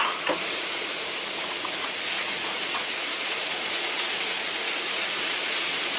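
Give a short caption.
80/20 ground-beef patties sizzling on a hot griddle plate over charcoal.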